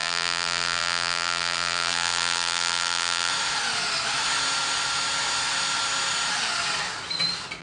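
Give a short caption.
Cordless drill spinning a carboy brush inside a glass carboy to scrub residue off the glass.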